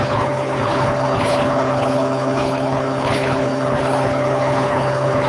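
Vacuum cleaner motor running steadily while the bare end of its hose is swept over a shag rug, with irregular crackles of debris being sucked up.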